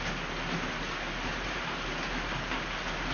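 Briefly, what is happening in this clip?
Pouring rain falling on a metal carport roof, a steady hiss of rain.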